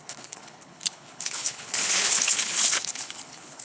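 Close rustling and brushing right at the microphone, loudest for about a second and a half in the middle, with a few light clicks before it. It is the sound of a sleeve and dry grapevine canes rubbing against the handheld camera.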